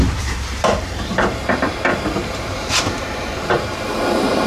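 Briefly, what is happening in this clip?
Scattered clicks and knocks of a handheld gas torch being handled.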